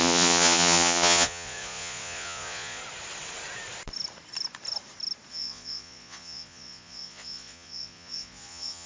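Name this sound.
wind and water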